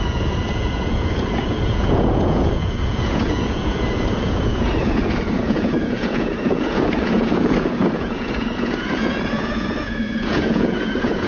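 Outrider USA Coyote electric ATV being driven along a dirt trail: its electric drive whines, the pitch rising and falling with speed, over a dense rumble from the tyres and chassis on rough ground. The sound drops away abruptly near the end.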